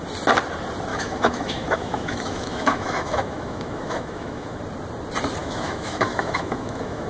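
Product packaging being handled: a cardboard box and a plastic insert tray knocked and shifted, giving a series of sharp clicks and light knocks, the loudest about half a second in.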